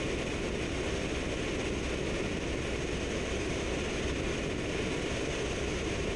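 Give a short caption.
Helicopter in steady flight: a constant dense rush of rotor, engine and airflow noise, heard from a camera mounted on the outside of the fuselage.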